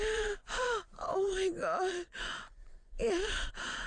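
A woman's breathy, sensual moans and gasps: about five in a row with short pauses between, some held on one pitch and some sliding up or down.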